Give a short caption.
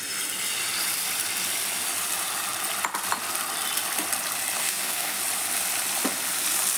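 Beaten egg hitting hot oil in a frying pan and sizzling. The hiss starts suddenly just after the pour and holds steady, with a few light clicks.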